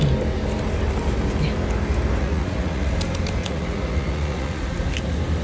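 Low, steady outdoor background rumble with a few faint, short clicks scattered through it.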